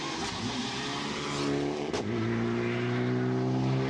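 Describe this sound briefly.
Rally cars at full throttle on a stage, engines revving up and falling back through gear changes as they go by, with tyre and gravel noise.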